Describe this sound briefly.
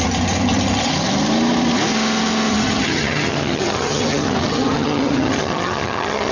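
565 cubic-inch big-block Chevy V8 of a 1966 Chevelle drag car, revving loudly. Its pitch rises and falls many times.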